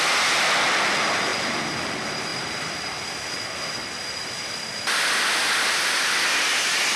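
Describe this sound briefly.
F/A-18 Super Hornet jet engines at high power during carrier catapult launches: loud jet noise with a steady high whine.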